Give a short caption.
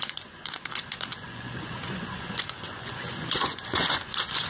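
Plastic packaging crinkling and rustling in short, scattered spells as it is handled.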